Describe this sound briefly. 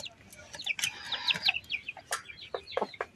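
Chickens clucking in several short bouts, with small birds chirping high above them and light clicks of bottle gourd being sliced on a curved hand-held blade.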